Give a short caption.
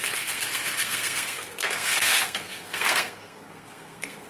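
Metal fork stirring and scraping a flour and panko breadcrumb mix in a ceramic bowl.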